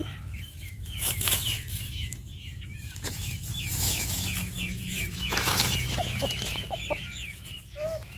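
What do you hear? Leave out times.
Aseel chickens foraging.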